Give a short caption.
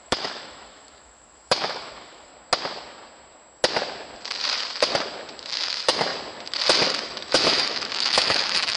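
Aerial fireworks display: shells bursting with sharp bangs one after another, each trailing away in echo.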